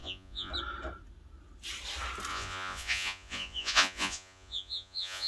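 Silkie chicks peeping faintly in runs of short, high, falling chirps, with a patch of rustling and a few sharp taps in between.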